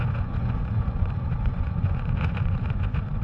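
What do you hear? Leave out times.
Steady, heavy low rumble of wind buffeting the microphone and road noise from a moving bicycle, with faint light rattles now and then.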